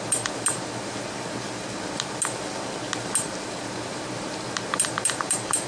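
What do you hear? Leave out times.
Small buttons on a handheld action camera being pressed again and again to step through its settings menu.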